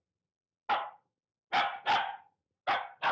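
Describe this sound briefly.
A dog barking repeatedly: about fifteen short barks, singly and in quick twos and threes, separated by short pauses.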